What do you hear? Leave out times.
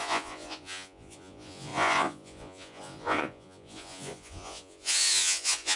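Small screws, servo parts and hex drivers being handled on a wooden workbench, with scattered light clicks and rattles.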